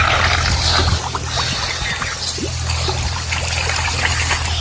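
Water trickling and splashing faintly over the steady low hum of a running machine.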